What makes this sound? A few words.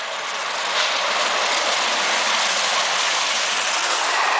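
steam train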